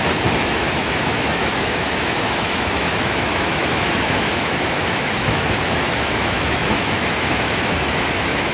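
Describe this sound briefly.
Hailstorm: a dense, steady roar of hail and rain pelting down, with no let-up.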